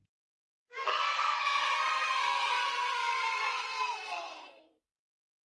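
A crowd of children cheering and shouting for about four seconds, starting about half a second in and cutting off abruptly.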